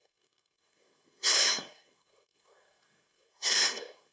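A woman saying the unvoiced phonics sound 'th' twice: two short breathy hisses about two seconds apart.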